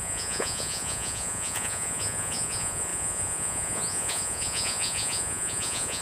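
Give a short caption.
Steady high-pitched chorus of forest insects.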